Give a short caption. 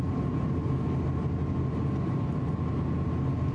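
Airbus A350-900 cabin noise in flight: the steady roar of air and engines heard from inside the cabin.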